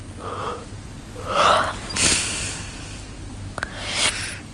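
A sleeping woman breathing heavily through her open mouth, with a loud gasping intake about one and a half seconds in and three more noisy breaths after it.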